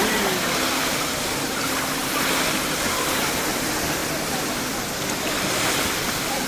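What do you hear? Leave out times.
Small sea waves washing gently onto the beach.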